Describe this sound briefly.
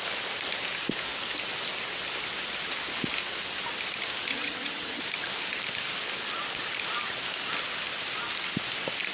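Wet snow falling on the dry reeds, leaves and water of a wetland.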